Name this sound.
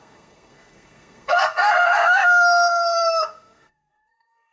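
rooster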